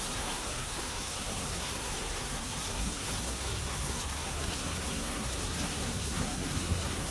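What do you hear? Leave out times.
Steady rain falling on a wet street, a dense even patter.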